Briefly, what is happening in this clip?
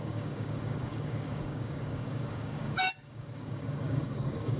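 Steady drone of a loaded lorry's diesel engine and road noise heard from inside the cab while driving, with three brief horn toots.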